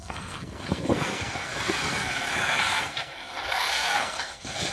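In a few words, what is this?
RC car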